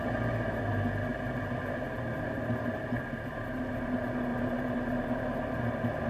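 KTM X-Bow's turbocharged four-cylinder engine running at low, steady revs as the car rolls slowly along.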